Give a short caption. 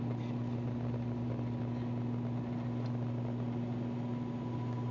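Cabin drone of an ATR 72-500's twin turboprop engines and six-blade propellers at takeoff and climb power.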